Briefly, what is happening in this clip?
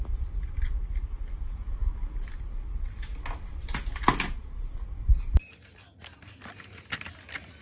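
Clicks, snaps and knocks of plastic Lego parts as a hand handles and works a brick-built mini pistol.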